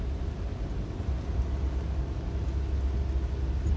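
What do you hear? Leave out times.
Steady low rumble of a truck's engine idling, heard inside the cab.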